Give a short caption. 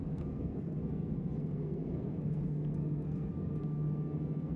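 Airbus A320 cabin noise while taxiing after landing: the engines at idle give a steady hum with a thin steady whine above it, heard inside the cabin over the wing.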